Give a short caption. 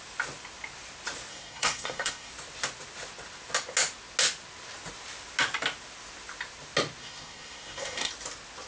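Irregular light clicks, taps and knocks of plastic motor-oil bottles and caps being handled.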